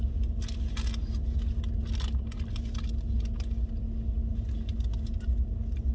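Crinkling and rustling from handling a sandwich and its paper wrapper, with chewing, a few sharper crackles about a half and one and a half seconds in. Under it a steady low rumble of the car.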